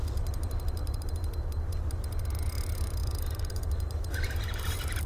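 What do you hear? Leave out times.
Spinning reel's drag ticking rapidly as a large lake trout runs and strips line against the bent ice rod, over a low wind rumble on the microphone.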